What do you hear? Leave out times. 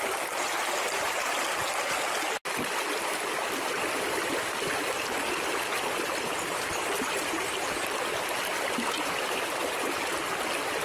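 Water of a stream running steadily, an even rushing sound.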